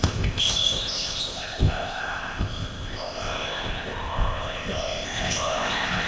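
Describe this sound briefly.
Futsal play on a wooden indoor court: the ball being kicked and bouncing off the floor, shoes squeaking, and players calling out, all echoing in a large hall.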